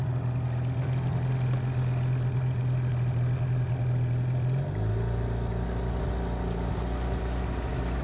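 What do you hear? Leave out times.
Motorboat engine running steadily underway.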